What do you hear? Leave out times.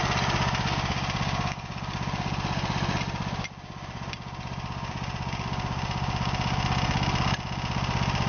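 Engine of a BCS 853 two-wheel walk-behind tractor running steadily, with a few brief dips in level.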